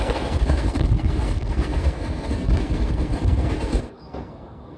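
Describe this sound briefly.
Express passenger train running on the line, with a steady rumble of wheels on rails.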